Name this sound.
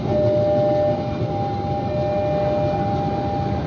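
level crossing alarm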